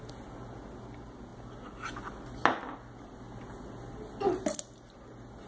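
A drinking glass knocking and clinking against a granite countertop: one sharp knock about two and a half seconds in, then a short clatter of knocks a couple of seconds later, over a steady low hum.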